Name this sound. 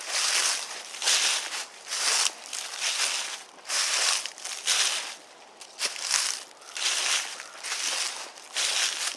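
footsteps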